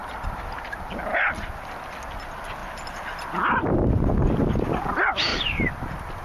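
Dogs giving a few short barks and yips, with one high call that falls in pitch near the end. A loud low rumble runs through the middle.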